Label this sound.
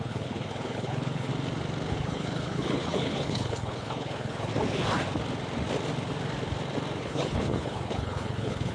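motorcycle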